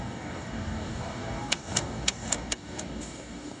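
Steady low background din of a large store's food court, with a quick run of five or six sharp clicks a little before the middle, about four a second.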